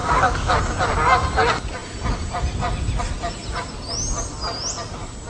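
Canada geese honking rapidly and overlapping for about two seconds, then only a few scattered honks. Around three and a half to four and a half seconds in, a small bird gives two short, high whistled notes.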